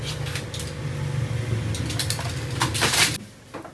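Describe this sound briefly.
Knocks and clatter of cardboard medicine boxes being handled and pulled from pharmacy shelves, over a steady hum during the busiest stretch.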